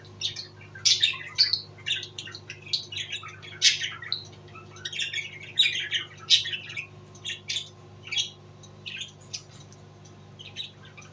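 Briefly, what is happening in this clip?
Pet budgerigars chattering in their cage: a near-continuous run of short, high chirps and squawks.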